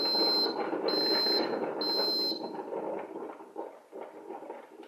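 Mr. Coffee Optimal Brew thermal coffee maker finishing its brew cycle. Three high beeps, each about half a second long, come about a second apart and signal that the cycle is done. Under them the machine's steady rushing brewing noise fades away with scattered crackles over the last couple of seconds.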